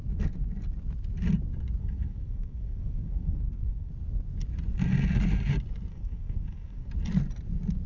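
Wind buffeting the microphone on open ice: a steady low rumble, with scattered light knocks and a louder rush about four and a half seconds in.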